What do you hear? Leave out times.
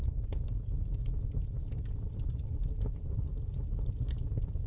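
Wood fire burning: a steady low rumble of flames with frequent sharp crackles and pops from the burning wood.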